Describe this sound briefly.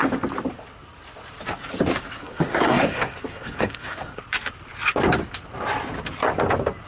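Sawn wooden planks being dragged off a stack and set down.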